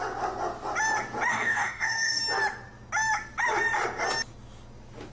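A rooster crowing twice, each crow a run of short notes ending in a longer held one, over a steady low hum.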